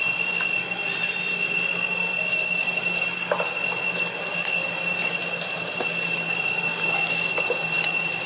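Steady high-pitched whine held on two tones, with a faint low hum beneath and a few faint clicks.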